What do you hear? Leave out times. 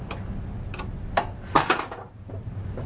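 Hand wrench clicking and tapping on the reverse cable's jam nut and set screws as they are tightened on a go-kart's reverse box: a handful of scattered metal clicks.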